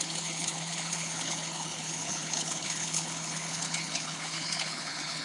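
Electric garden tiller running steadily, its motor giving an even hum as the tines work the soil, with a few faint ticks.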